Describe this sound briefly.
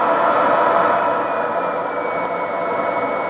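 Jet engine noise heard inside the cockpit during takeoff and climb.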